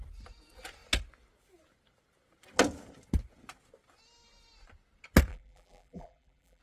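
Several sharp knocks, and an animal's short bleat-like call about four seconds in.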